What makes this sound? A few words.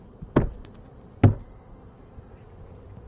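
nuc box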